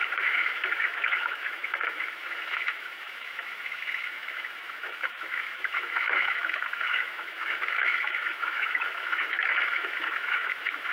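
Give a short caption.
Paddle strokes of a racing kayak.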